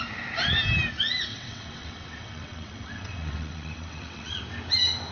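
Birds calling: short arched chirps, a quick cluster in the first second and a half and a few more near the end, over a steady low rumble with a couple of low bumps about a second in.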